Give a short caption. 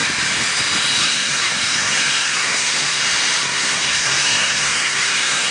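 Twin Pratt & Whitney Canada PW545 turbofans of a Cessna Citation 560XLS business jet idling on the ground: a steady, loud jet rush with high whining tones that drift slightly in pitch.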